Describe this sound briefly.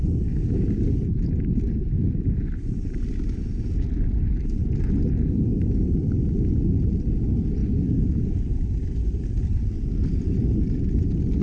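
Heavy, steady wind buffeting on a GoPro's microphone from a mountain bike ridden fast downhill on a dirt trail, with faint tyre and rattle noise from the bike underneath.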